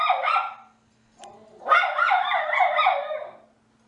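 Miniature schnauzers barking in quick runs of short, pitched barks: one run ends about a second in, and a second run follows after a brief pause.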